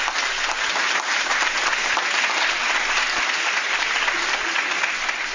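Audience applause: dense, steady clapping that starts at once, as a game-show opening.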